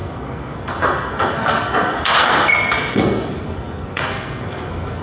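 Table tennis rally: the ball clicking off the bats and the table several times a second, loudest in the middle. There is a brief high squeak about two and a half seconds in.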